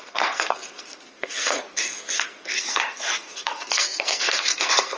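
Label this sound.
paper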